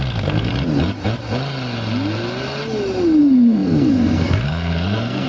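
Modified off-road 4x4's engine revving hard and unevenly as it claws through deep mud, the revs rising and falling several times, climbing to one long high rev about two and a half seconds in and then dropping away.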